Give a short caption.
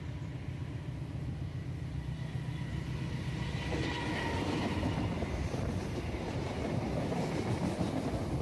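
Intercity passenger train with executive-class coaches approaching and passing close by: a steady low rumble that builds louder.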